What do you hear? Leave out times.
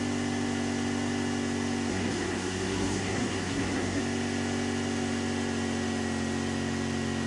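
Snowblower's gasoline engine running steadily under load while it throws snow out of its chute.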